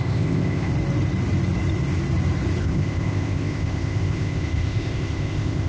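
Steady low mechanical rumble with a faint, thin high-pitched whine running through it.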